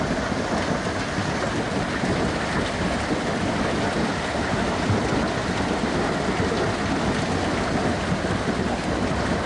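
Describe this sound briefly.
Heavy hail mixed with rain pelting down on foliage and the ground, a loud, steady, dense clatter that does not let up.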